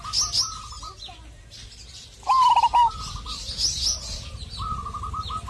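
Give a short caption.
Zebra dove (perkutut) cooing over and over in fast, stuttering trilled phrases, with high, short chirps of smaller birds over it.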